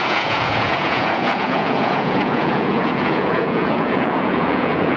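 Steady jet engine noise from BAe Hawk T.1 jet trainers flying a formation display pass, their single turbofan engines heard as an even, unbroken rush.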